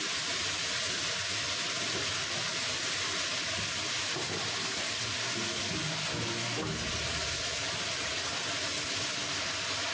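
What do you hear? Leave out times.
Onions, mushrooms, ham and red pepper frying in olive oil in a stainless steel pot, sizzling steadily as fresh greens are stirred in with a wooden spoon, with a few sharp clicks of the spoon against the pot.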